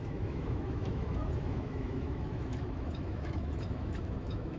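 Steady low rumble of engine and road noise inside the cab of a 2019 International Prostar semi truck driving at highway speed.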